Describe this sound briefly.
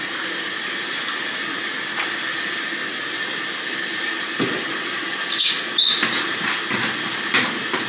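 Kitchen handling sounds.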